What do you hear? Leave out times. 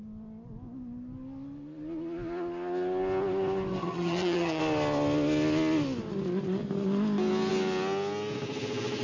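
Formula SAE race car's Honda 600cc motorcycle engine revving hard while lapping. Its pitch climbs under acceleration and drops sharply on lift-off several times.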